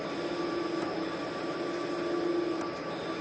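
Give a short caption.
Metal lathe running with a steady motor and gear whine while a parting tool cuts off a short metal bush under coolant.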